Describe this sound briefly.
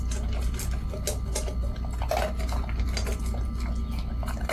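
Jindo dog eating dry kibble from a stainless steel bowl: irregular crunching chews and sharp clicks of kibble and teeth against the metal bowl.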